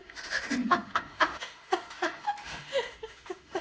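A woman laughing: a fast string of short laughs, three to four a second.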